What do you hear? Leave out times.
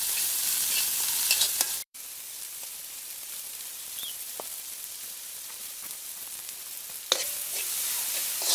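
Red ants and their eggs sizzling as they fry in a metal wok, with a spatula stirring and scraping against the pan.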